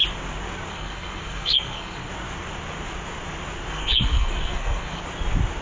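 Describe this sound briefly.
Small garden songbirds giving short single chirps, about a dozen spaced irregularly.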